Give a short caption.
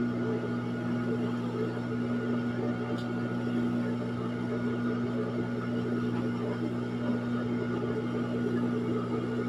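Industrial sewing machine's motor humming steadily, left running while the needle stands still.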